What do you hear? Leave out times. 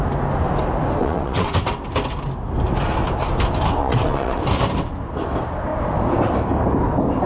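Steady running noise of heavy vehicle engines and road traffic.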